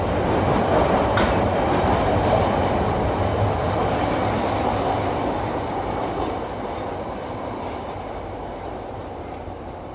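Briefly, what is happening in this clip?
CTA Blue Line subway train pulling out of an underground station and running past along the platform, its wheels clattering on the rails.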